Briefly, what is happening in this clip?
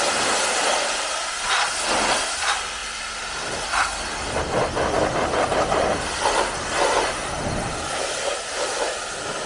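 Pressure-washer water jet hissing as it sprays across the car's foam-covered bodywork, rising and falling as the spray moves.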